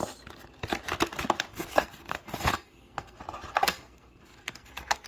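A cardboard Yu-Gi-Oh! Maximum Gold box being handled and worked open: irregular taps, clicks and scrapes of the cardboard flaps and sleeve.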